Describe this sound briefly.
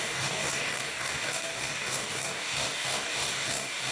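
Electric hand mixer running, its wire beaters whipping egg yolks in a glass bowl as hot sugar syrup goes in for a coffee buttercream.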